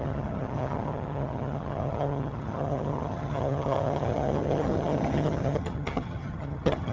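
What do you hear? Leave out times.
Skateboard wheels rolling over rough concrete, the rumble growing louder.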